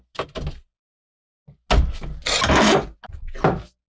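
Cast-iron bench vise being set up: a few sharp knocks as plastic soft-jaw pads go onto the jaws, then a longer stretch of clatter near the middle as a thin metal sheet is set between them and the vise is tightened.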